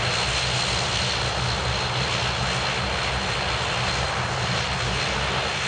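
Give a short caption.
Bombardier Dash 8 Q400's two Pratt & Whitney Canada PW150A turboprops running at taxi power: a steady high whine over the low drone of the six-bladed propellers.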